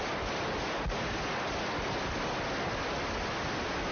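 Automatic gunfire from Guardia Civil submachine guns, firing in long unbroken bursts that echo through the Congress chamber.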